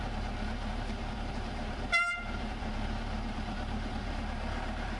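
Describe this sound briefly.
Small narrow-gauge diesel locomotive's engine running steadily.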